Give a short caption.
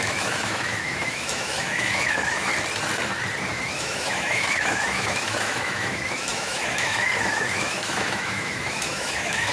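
Slot cars running on a plastic slot track.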